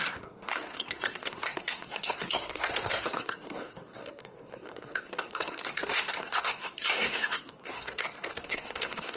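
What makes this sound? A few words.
balloon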